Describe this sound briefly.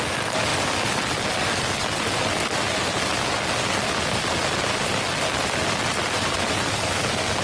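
Heavy rain falling steadily on a street and pavement.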